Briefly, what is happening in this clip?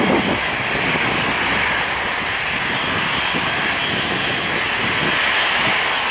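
Boeing 737-800's CFM56-7B turbofan engines running at takeoff thrust as the jet accelerates down the runway and lifts off.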